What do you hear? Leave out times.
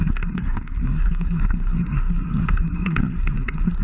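Wind and road rumble on a handlebar-mounted camera aboard a moving road bicycle: a steady, loud low rush with scattered light rattles.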